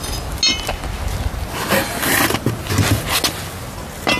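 Metal Christmas tree stand parts clinking and knocking as its legs and bolts are handled and fitted together: several separate sharp clinks, two of them ringing briefly, about a second in and near the end.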